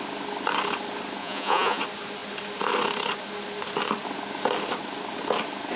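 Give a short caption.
Domestic cat purring contentedly while being stroked.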